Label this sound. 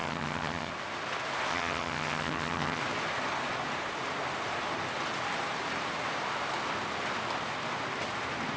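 rain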